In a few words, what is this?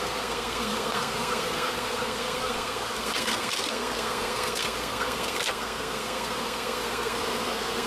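honey bees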